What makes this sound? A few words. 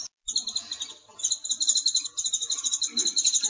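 animal call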